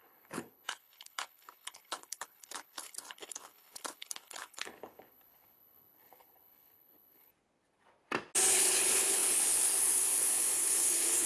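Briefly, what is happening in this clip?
Plastic spring clamps being unclipped and set down.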